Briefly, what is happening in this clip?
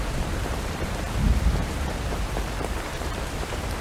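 Steady rain falling, with individual drops striking close by in scattered clicks.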